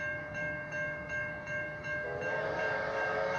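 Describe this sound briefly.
A diesel-hauled container freight train passing, its tone falling in pitch.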